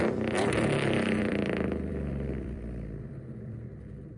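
A 2011 GMC Sierra's 5.3 V8, running long-tube headers with no catalytic converters into a Magnaflow muffler, gives two loud, sharp surges of exhaust in the first second. The deep note then settles and fades away.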